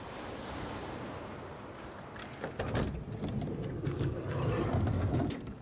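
Surf and wind on the shore. About two and a half seconds in come several sharp clicks and a low rumble, as a van's sliding side door is opened; this is the loudest part, and it stops just before the end.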